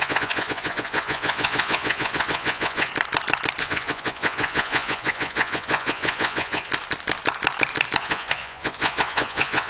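Planet Eclipse Gmek mechanical paintball marker firing a rapid, even string of shots by slide trigger, with a brief pause near the end. The marker feeds cleanly with no breaks or chops.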